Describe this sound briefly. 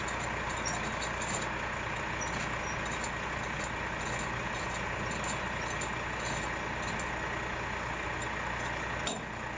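Truck's diesel engine idling steadily.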